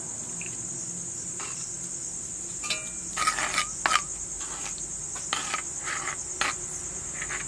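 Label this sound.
stirring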